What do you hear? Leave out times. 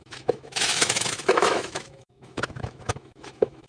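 Dry food being poured into storage containers, in repeated bursts with short pauses.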